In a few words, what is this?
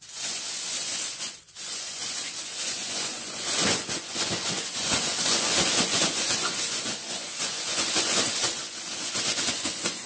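plastic bag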